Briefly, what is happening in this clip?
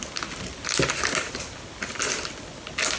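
Thin plastic wrapper around a block of modelling clay crinkling as hands handle it.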